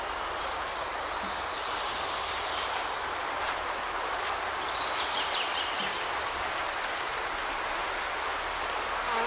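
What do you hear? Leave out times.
Steady hiss of light rain falling on foliage and ground, with scattered sharp drop clicks.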